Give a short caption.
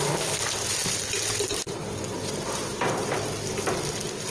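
Crackly rustling of disposable plastic gloves and over-sleeves, with light clicks of plastic food containers and lids, as side dishes are scooped from steel serving trays.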